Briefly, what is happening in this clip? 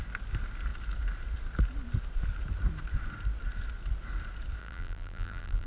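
Mountain bike riding over a loose gravel trail, recorded on a GoPro: a steady low rumble of wind and trail vibration, small rattles and knocks from the tyres and bike, and a steady high whine.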